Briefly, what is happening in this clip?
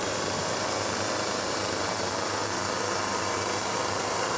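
Chainsaw engines running steadily.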